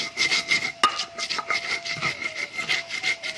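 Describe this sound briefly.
A round grinding stone rubbed back and forth over a flat stone slab (batu giling), stone grating on stone as it crushes ginger and turmeric with salt into a wet paste.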